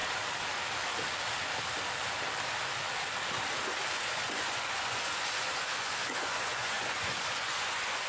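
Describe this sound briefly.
Vegetables sizzling loudly in a hot wok as they are stir-fried, with scattered sharp clinks of a metal spatula against the wok.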